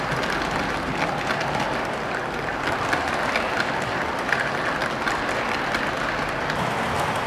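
HO-scale model passenger coaches rolling along the track: a steady rattle of small metal wheels on rail, with many small irregular clicks.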